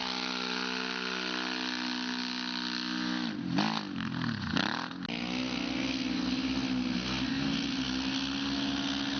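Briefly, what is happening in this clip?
Side-by-side UTV engine running at high revs.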